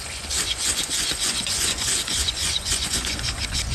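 A bushcraft knife scraping in short, quick strokes, about three or four a second, while trying to light feather-stick tinder in a fire pit.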